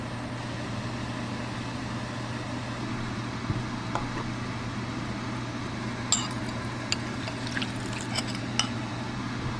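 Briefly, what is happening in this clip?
Vegetables and tofu sizzling in a hot wok while a wooden spoon stirs them, knocking and scraping against the pan.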